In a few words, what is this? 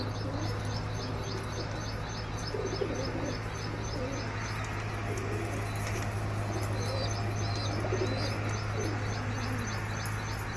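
pigeon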